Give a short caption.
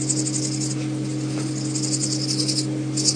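Paintbrush dabbing and stroking acrylic paint onto paper in short, scratchy strokes.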